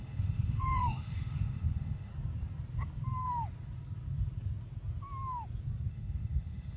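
Baby monkey giving three short high-pitched calls about two seconds apart, each holding its pitch and then dropping at the end, over a steady low rumble.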